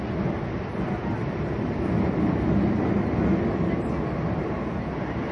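Running noise heard inside a Toei 10-300 series subway car travelling between stations: a steady low rumble of wheels and motors, swelling slightly in the middle.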